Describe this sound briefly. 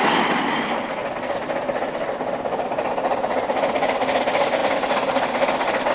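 Narrow-gauge steam train running, with wheel clatter on the rails.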